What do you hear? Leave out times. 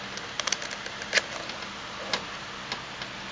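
Multimeter test probes and their leads being handled: irregular small clicks and taps of the probe tips and plastic, over a faint steady hum.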